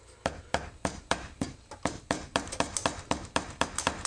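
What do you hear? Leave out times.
A carving gouge is driven into the bowl of an ash spoon blank by quick repeated strikes.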